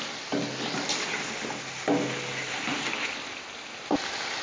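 Wooden spoon stirring potato chunks frying in masala in an aluminium pot, knocking against the pot three times, with faint sizzling and a low hum that comes and goes.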